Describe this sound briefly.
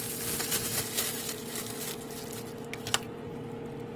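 Metal spoon spreading and smoothing almond cream in a pastry tart shell: soft, irregular scraping and squishing, with a few sharp clicks of the spoon.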